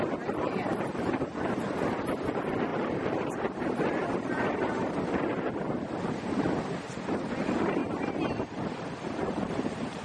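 Steady wind buffeting the camcorder microphone, with ocean surf rolling underneath.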